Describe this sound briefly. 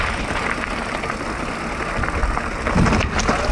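Wind rushing over the action camera's microphone and mountain-bike tyres rolling over loose gravel on a fast descent, with a few short knocks from the bike over bumps.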